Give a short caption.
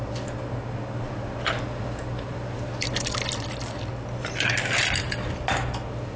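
A stirred martini pouring in a thin, faint trickle from a mixing glass into a cocktail glass.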